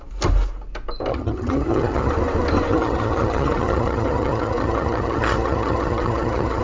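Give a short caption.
Fabric panels being handled and arranged with a few sharp clicks.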